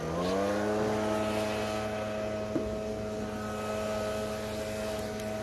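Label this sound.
truck engine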